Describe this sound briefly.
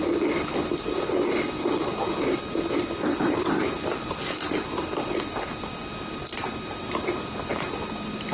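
Close-miked chewing of a cracker spread with guava jam.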